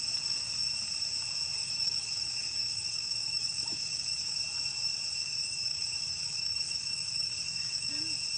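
A steady, unbroken drone of insects, a shrill chorus of several high pitches held without a break, over a low steady rumble.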